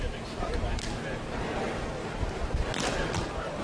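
A beach volleyball struck by players' hands and arms during a rally: a faint smack about a second in, then two sharp, loud smacks in quick succession about three seconds in, over a low murmur of an outdoor stadium.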